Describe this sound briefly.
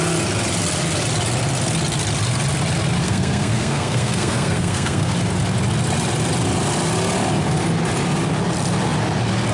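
Several demolition derby cars' engines running and revving together, with their pitch repeatedly rising and falling as the drivers push into one another.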